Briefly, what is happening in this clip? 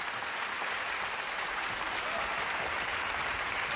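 Large audience applauding.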